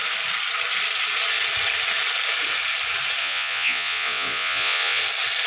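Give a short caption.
Onions frying in hot oil in a metal pan.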